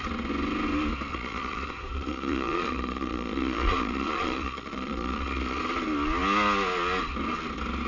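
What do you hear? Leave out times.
Enduro dirt bike's engine being ridden over a rough trail, revving up and down again and again with the throttle, over a constant low rumble.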